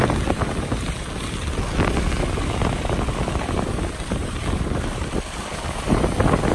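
Wind buffeting the microphone of a skier's camera moving downhill, with the irregular hiss and scrape of skis carving on packed snow.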